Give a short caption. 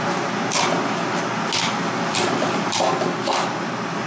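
Kitchen knife chopping through a red sea bream head and striking a plastic cutting board.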